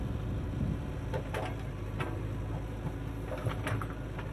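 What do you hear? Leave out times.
JCB 3DX backhoe loader's diesel engine running steadily as the backhoe digs.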